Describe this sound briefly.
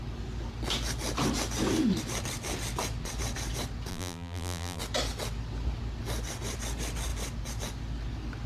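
Hand nail file rasping in quick back-and-forth strokes over long coffin-shape artificial nails, shaping them, with a few light knocks.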